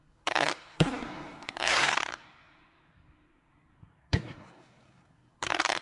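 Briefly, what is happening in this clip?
Faith Over Fear consumer firework cake firing shot after shot.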